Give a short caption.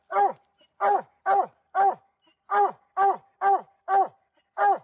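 Coonhound barking at the tree in a rapid chop.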